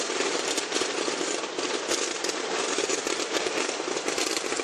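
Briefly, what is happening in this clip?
Ground fountain fireworks spraying sparks with a loud, continuous hissing rush, thick with fine crackles.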